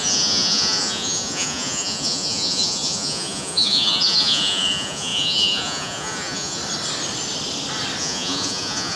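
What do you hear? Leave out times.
Spring woodland birdsong: several songbirds singing at once, overlapping high trills and phrases throughout.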